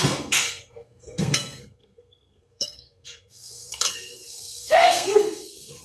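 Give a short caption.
Spoon and fork clinking and scraping against a glass plate while eating, a run of sharp clicks and knocks.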